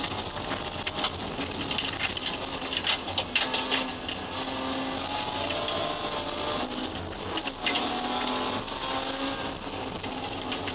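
BMW E30's M50B25 2.5-litre inline-six racing engine under hard acceleration, the revs rising and dropping with gear changes, heard from inside the stripped cabin. Gravel and stones clatter against the underbody in a run of sharp clicks.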